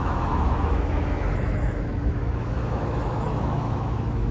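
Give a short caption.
A steady low engine drone, its held tones shifting slowly in pitch.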